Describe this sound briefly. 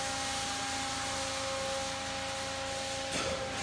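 Autec Evolution soft-cloth car wash running: spinning cloth brushes swishing and rubbing over the car amid spraying water, over a steady motor hum.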